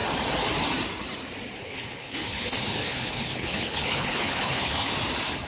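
City road traffic: a steady wash of noise that swells and eases, with a sharp click about two seconds in.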